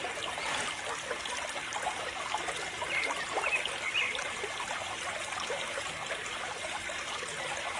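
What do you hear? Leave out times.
A thin stream of water from a mini water pump trickling and splashing steadily into a shallow muddy puddle.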